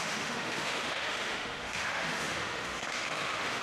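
Ice hockey skates scraping and carving across the ice during play, in repeated hissing swishes about once a second.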